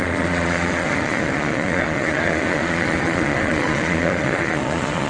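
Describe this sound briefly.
Outboard motors of Zodiac combat rubber raiding craft running steadily as the boats pull away from the ship, over a steady rushing noise.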